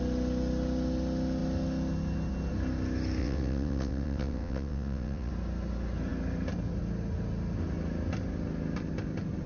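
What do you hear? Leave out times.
Ford Maverick's engine heard from inside the car at freeway speed, a steady drone over road noise.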